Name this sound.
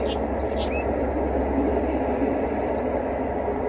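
vehicle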